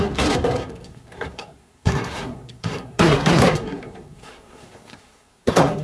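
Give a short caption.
Heavy objects dropped into a sheet-metal car trailer bed.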